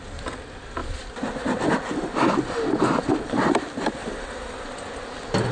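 A colony of African honeybees (Apis mellifera scutellata) buzzing steadily from an opened hive, with a cluster of short scrapes and knocks between about one and three and a half seconds in.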